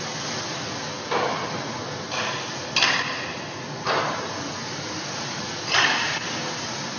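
Steady hiss of moving air, broken by sharp snapping rustles of a large thin translucent plastic sheet as it billows, about seven of them at irregular intervals.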